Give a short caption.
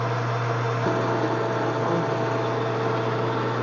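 Metal lathe running while turning metal stock, its motor and gearing giving a steady hum with a constant tone.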